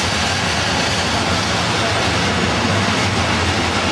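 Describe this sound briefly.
Siemens class 189 electric locomotive and its long intermodal freight train passing close by: a continuous rumble and clatter of wagons rolling over the rails.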